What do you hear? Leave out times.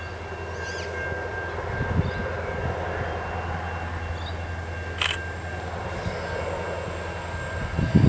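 Distant diesel freight train approaching: a steady low drone that grows slowly louder.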